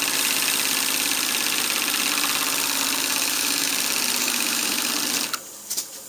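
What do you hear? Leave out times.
Stuart Turner TVR1A twin-cylinder model marine steam engine running steadily on steam, a continuous hiss with rapid mechanical clatter.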